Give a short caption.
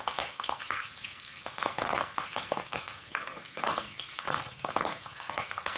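Rain falling on tree foliage: a dense, irregular patter of drops over a steady high hiss.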